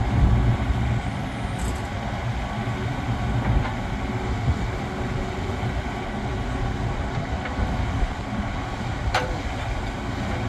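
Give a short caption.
Kubota U30-5 mini excavator running, its diesel engine a steady low drone while the boom, arm and bucket are worked. Short hydraulic whines come and go, and several sharp clunks are heard, about five in all.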